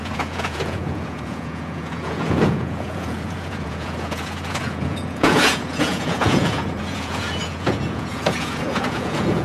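A television set being smashed: repeated blows and crunching, with the loudest hit about five seconds in, over a running crackle of breaking, shattering debris.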